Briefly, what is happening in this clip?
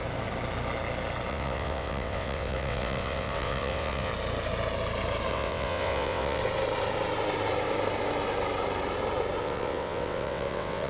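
Leonardo AW139 twin-turbine helicopter flying past.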